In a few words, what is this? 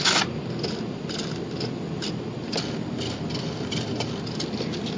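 servo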